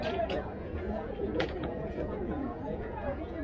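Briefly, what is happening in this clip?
Indistinct chatter of people talking nearby.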